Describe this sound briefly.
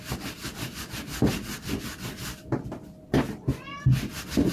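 Hand-rolled börek dough being worked by hand.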